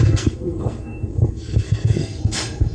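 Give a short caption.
Low, irregular thumps of handling noise on a phone's microphone, with short bursts of rustling, as a hand moves over a bed sheet toward a cat.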